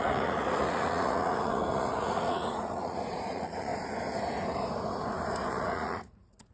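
Hand-held gas torch burning with a steady loud hiss while its flame is held into paper and sticks to light them; the hiss cuts off suddenly about six seconds in as the torch is shut off.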